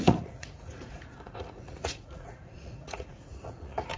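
Small plastic bags of diamond painting drills being handled and rustled on a table, with a loud bump right at the start followed by light clicks and crinkles.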